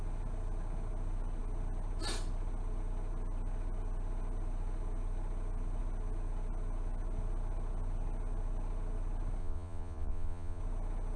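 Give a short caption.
Semi truck's diesel engine idling steadily, heard from inside the cab.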